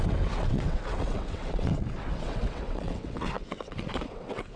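Wind buffeting the camera microphone while footsteps crunch across snow on lake ice, with a cluster of sharper crunches a little over three seconds in.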